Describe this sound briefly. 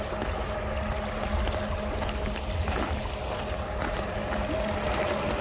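A small electric motor of a radio-controlled vehicle whining at a steady pitch, with a low rumble underneath and scattered sharp clicks.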